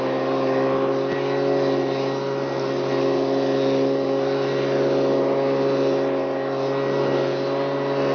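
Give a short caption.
Stihl handheld petrol leaf blower running steadily at full throttle while blowing debris off a rubber roof membrane.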